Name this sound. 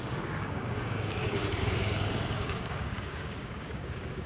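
bird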